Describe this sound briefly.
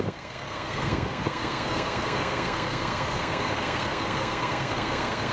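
Tour bus engine running steadily.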